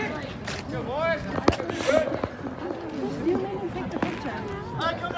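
Spectators and players talking and calling out at a baseball game, with a single sharp click a little under one and a half seconds in.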